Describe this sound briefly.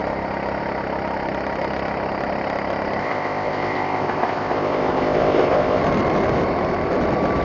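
Four-stroke kart engine of a Sodi RT8 rental kart running hard through a lap, heard from on board, its revs rising and falling with the corners and straights.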